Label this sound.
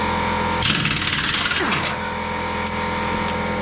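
machine hum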